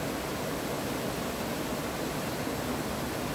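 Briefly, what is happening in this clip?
Waterfall pouring down a rock face into a plunge pool: a steady, even rush of falling water that does not change.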